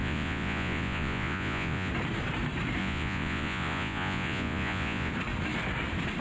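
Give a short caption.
Freight cars of a mixed manifest train (gondolas, covered hoppers, boxcars, flatcars) rolling past at close range: a steady, loud rumble of steel wheels on rail with clickety-clack.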